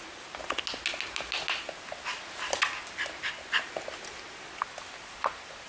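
Eight-week-old border terrier puppy at play: a quick run of short, sharp yaps and clicks about half a second in, then a few scattered single ones.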